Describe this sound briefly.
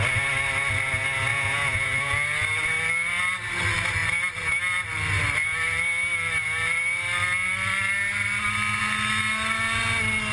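Racing kart's engine heard up close from the kart itself, at full throttle. Its pitch climbs along each straight and drops sharply when the kart slows for a corner, several times over.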